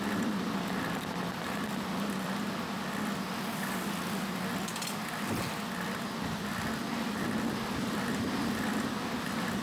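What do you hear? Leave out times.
Steady rolling noise of a bicycle riding along a paved trail.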